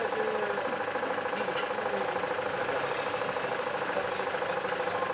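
A machine running steadily, a hum with a fast, even knocking rhythm.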